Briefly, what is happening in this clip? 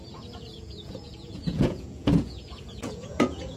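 Knife chopping a block of palm sugar on a plastic cutting board: sharp, irregular chops, about half a dozen loud ones.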